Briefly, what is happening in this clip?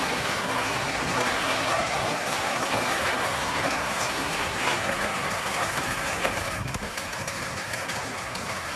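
Ford 7840 tractor's six-cylinder diesel engine running steadily under load, powering a Vicon MP800 big square baler through the PTO, with the baler's mechanism working as it picks up and packs straw.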